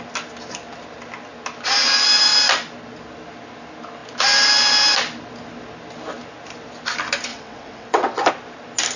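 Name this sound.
cordless drill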